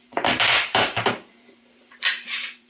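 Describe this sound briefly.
Sharp metallic clacks of an empty Canik pistol's slide being racked back and let go, several times.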